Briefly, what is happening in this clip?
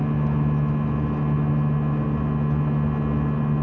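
Airbus A320 jet engine heard from inside the cabin in flight: a steady drone with a deep hum and several steady higher tones.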